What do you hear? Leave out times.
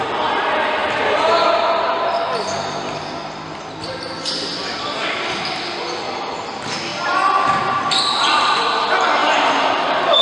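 Futsal game in an echoing sports hall: players shouting to each other, with the ball being kicked and bouncing on the court.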